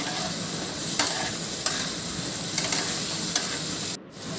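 Diced potatoes sizzling in hot oil in a non-stick kadhai, with a metal spatula clicking and scraping against the pan as they are stirred. The sizzle drops out briefly near the end.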